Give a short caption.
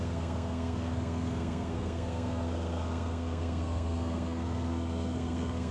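Single-engine light aircraft's piston engine and propeller running steadily in flight: a constant low drone with a steady hum above it, unchanging in pitch or loudness.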